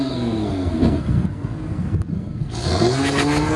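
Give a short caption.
Porsche Cayenne E-Hybrid's 3.0-litre turbocharged V6 heard through an exhaust with its gasoline particulate filter removed and a 200-cell sport catalytic converter fitted.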